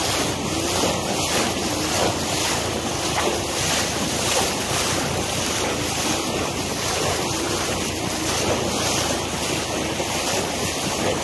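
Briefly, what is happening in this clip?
Fast shallow river water rushing past a wooden dugout boat and the legs of men wading as they push it, with wind noise on the microphone.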